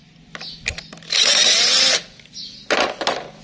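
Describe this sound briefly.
Bosch cordless drill/driver run in a dozen or so short bursts, backing out the housing screws of a power drill; within each burst the motor's whine rises as it spins up and falls as it stops.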